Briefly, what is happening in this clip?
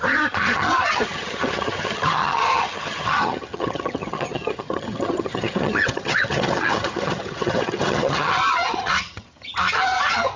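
A flock of ducks calling loudly.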